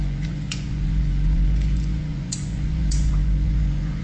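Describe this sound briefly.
A steady low hum.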